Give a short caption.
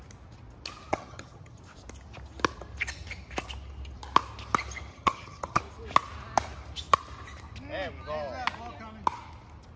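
Pickleball paddles hitting a hollow plastic ball.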